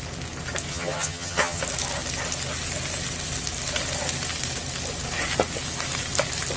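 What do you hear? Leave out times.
Egg-and-vegetable pancakes sizzling in oil in a frying pan, with sharp clicks and scrapes of a metal spatula against the pan as they are pushed and turned.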